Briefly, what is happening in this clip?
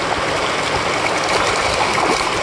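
Water pouring steadily down a sloped concrete spillway and churning at its foot, a continuous rushing splash.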